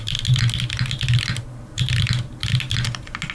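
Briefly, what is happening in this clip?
Steady, fast typing on a WilbaTech Salvation leaf-spring-mounted 60% custom mechanical keyboard with lubed and filmed BCP linear switches and GMK keycaps, its keys clacking in quick runs. A few short pauses break up the runs in the first part.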